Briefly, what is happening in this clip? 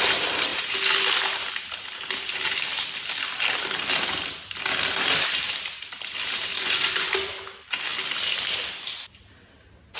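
Tissue paper and a clear plastic shoe bag crinkling and rustling as hands unwrap a pair of shoes in a cardboard box.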